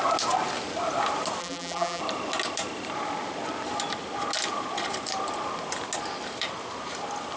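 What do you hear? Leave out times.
Small metal clicks and taps of an electric starter motor's parts being handled and fitted by hand, as its spring-loaded brushes are pushed back into their holders. The clicks come irregularly.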